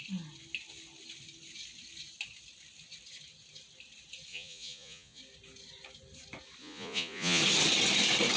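A rushing, rustling noise starts about seven and a half seconds in and lasts a couple of seconds, the loudest sound here. Before it there are only faint light clicks and rustles.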